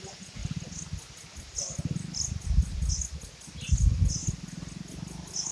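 Insects chirping in the grass, short high chirps repeating about once or twice a second over a fainter fast pulsing. Low rumbling on the microphone swells twice in the middle and is the loudest sound, and a sharp click comes near the end.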